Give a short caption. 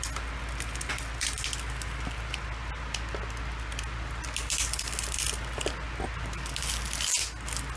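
Small plastic parts of a Samsung Galaxy S6 Edge being pried and peeled apart by hand: scattered light clicks and crackling, like glued pieces coming loose.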